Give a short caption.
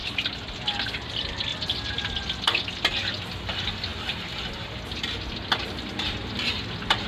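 Garlic sizzling in hot oil in a wok, with a few sharp clicks of the metal spatula against the pan.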